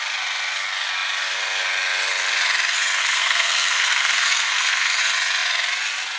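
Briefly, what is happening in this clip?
Battery-powered toy truck's small electric motor and plastic gear train whirring and grinding steadily as all sixteen geared wheels turn, running on a cracked main gear that has been glued back together.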